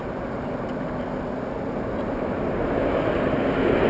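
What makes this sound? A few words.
engine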